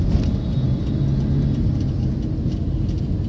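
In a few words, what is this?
car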